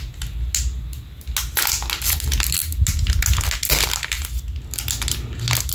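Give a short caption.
Foil wrapper of a Pokémon TCG booster pack crinkling and tearing as it is worked open by hand.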